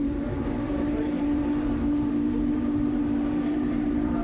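Norfolk & Western 611's steam whistle blowing one long, steady chord of several low tones, heard from inside a passenger coach over the rumble of the moving train.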